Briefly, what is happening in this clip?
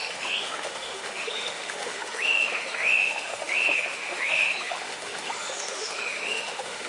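Shallow stream flowing over stones, a steady rush of water.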